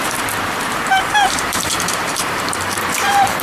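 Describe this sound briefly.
Outdoor ambience with a steady hiss, scattered light clicks and scratches, and a few short pitched calls.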